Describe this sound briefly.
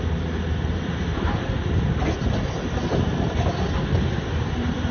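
Caterpillar 320D hydraulic excavator's diesel engine running steadily as the machine works.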